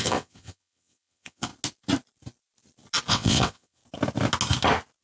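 A bone folder being rubbed hard along a fold in a small sheet of origami paper on a table, sharpening the crease: a short rustle and a few light ticks, then two spells of scraping strokes about two and a half and four seconds in.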